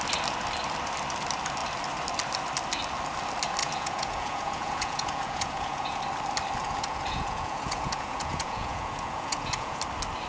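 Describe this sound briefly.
HO scale model freight train rolling past: the metal wheels click rapidly and unevenly over the rail joints over a steady whirring hum of the rolling train, which slowly fades as the train moves on.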